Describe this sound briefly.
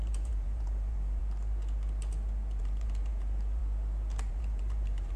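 Computer keyboard typing: keys clicking in short irregular runs, with two sharper single clicks, over a steady low hum.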